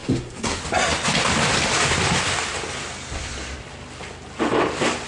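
Plastic packaging material rustling and crinkling as cats play in it. The crinkling comes in bursts, loudest about one and a half seconds in, with a sharp pair of crackles about four and a half seconds in.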